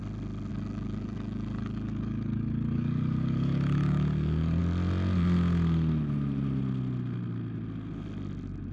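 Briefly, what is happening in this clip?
640 SM supermoto motorcycle engine heard from on board while riding through bends, with wind rushing over the microphone.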